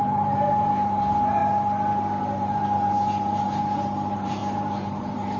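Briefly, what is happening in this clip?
A steady hum with a constant high tone and a lower tone beneath it, unchanging throughout.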